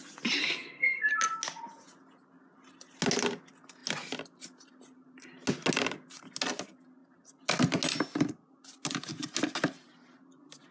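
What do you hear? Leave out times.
A plastic bottle being flipped and landing on a hard surface again and again.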